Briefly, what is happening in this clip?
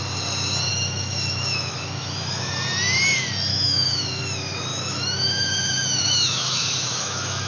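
Happymodel Mobula8 micro FPV quadcopter in flight, its tiny 1103 brushless motors whining in several tones that rise and fall together with the throttle.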